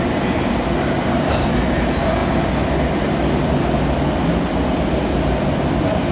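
Sydney Trains K-set electric train running, a steady loud rumble with a hum.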